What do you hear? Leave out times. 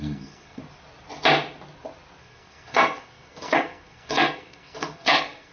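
Chef's knife slicing a small red onion on a plastic cutting board, each cut ending in a sharp knock of the blade on the board.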